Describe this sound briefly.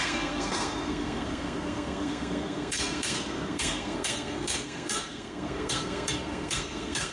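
Hand hammer striking twisted steel bars on a blacksmith's anvil.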